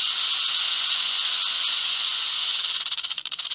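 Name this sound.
hiss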